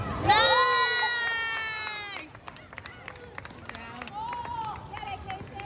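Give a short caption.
Basketball bouncing on an indoor court amid players' and spectators' voices, with squeaks and footfalls.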